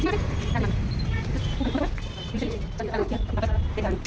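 City street ambience: a steady low traffic rumble with scattered short, high sounds above it.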